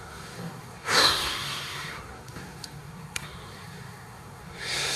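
A man breathing audibly: a sharp breath out through the nose about a second in, then a softer breath in near the end.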